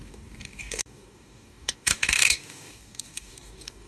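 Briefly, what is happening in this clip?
A snap-off utility knife blade cutting and shaving through bars of soap, in separate short crisp scrapes and crunches with pauses between. Small cut pieces of soap crumble off and drop.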